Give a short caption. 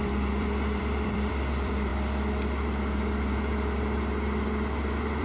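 JCB NXT 205 crawler excavator's diesel engine running steadily while it digs.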